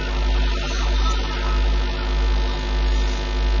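Steady electrical mains hum through the microphone and sound system, a low buzz with no other sound over it.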